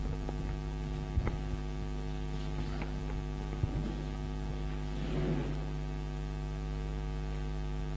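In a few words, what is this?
mains hum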